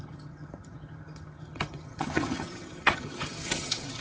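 Mountain bike rolling down a dirt trail: a steady low rumble from the tyres, broken by a few sharp rattles and knocks from the bike about two seconds in and again around three seconds in.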